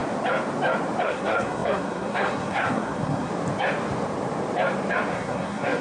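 A dog barking in a run of about a dozen short, high yelps, quick and close together at first and then more spaced out: a young dog giving tongue while trailing a rabbit through the brush.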